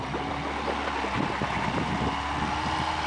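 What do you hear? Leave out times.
Land Rover Freelander 2 driving through a pond: engine running with its pitch rising and falling under loud rushing and splashing water.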